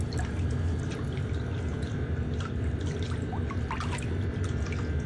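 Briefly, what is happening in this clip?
Small scattered clicks and scrapes of a stainless-steel cuticle pusher working under and around toenails, over a steady low hum.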